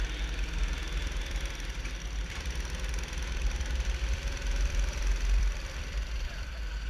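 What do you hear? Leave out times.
Go-kart engine running under throttle, its pitch rising and falling several times as it accelerates and slows for corners. A heavy low rumble of wind and vibration on the kart-mounted camera lies under it.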